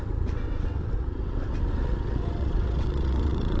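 Boom Vader 125cc single-cylinder four-stroke engine running at a steady pace while the bike is ridden, mixed with steady wind rumble on the microphone.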